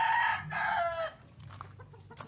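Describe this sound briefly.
Gamefowl roosters crowing.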